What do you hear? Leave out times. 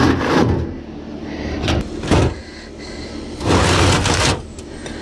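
Concrete blocks being handled and set in place on a concrete slab: several gritty scrapes and knocks.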